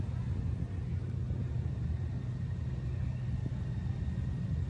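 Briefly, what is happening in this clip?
Motorcycle engine running steadily at low speed while the bike rolls along, a deep even engine note with little change in pitch.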